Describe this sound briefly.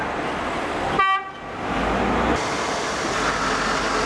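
Busy city street traffic: cars and scooters running.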